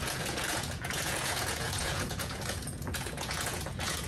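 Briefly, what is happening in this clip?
Plastic popcorn bag crinkling and crackling continuously as it is handled and pulled at to tear it open.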